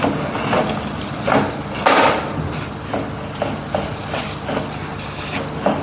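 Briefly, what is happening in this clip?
Sewer inspection camera's push cable being pulled back out of the drain line: irregular knocks and rubbing over a steady hum.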